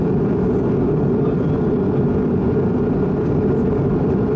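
Steady in-flight cabin noise of a Bombardier CS100 (Airbus A220-100): a dense rush of airflow and the drone of its Pratt & Whitney PW1500G geared turbofans, heaviest in the low range, with a faint steady whine above it.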